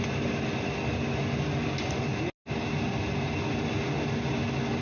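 Double-chamber popcorn roaster machine running with its drum turning: a steady mechanical drone with a constant hum. It drops out to silence for a split second about halfway through.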